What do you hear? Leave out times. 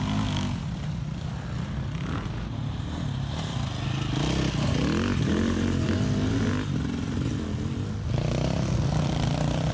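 Enduro dirt bike engines revving hard under load on a steep, rooty climb. Several bikes pass in turn, and the pitch surges up and falls back again and again as the riders work the throttle.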